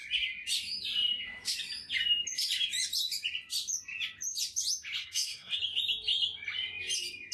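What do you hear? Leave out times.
Oriental magpie-robin singing in full voice.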